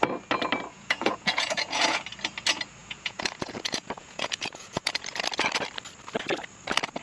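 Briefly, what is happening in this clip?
Irregular metal clinks and knocks as a small mower tire on its steel rim and the steel bar of a manual tire changer are handled on a wooden pallet, while the tire is set up for breaking its bead again.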